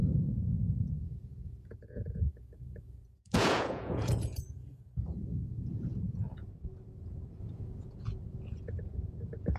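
A single revolver shot about three and a half seconds in: a sharp crack with a trailing tail. A low rumble runs under the first half.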